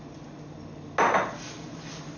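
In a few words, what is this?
stirring in pan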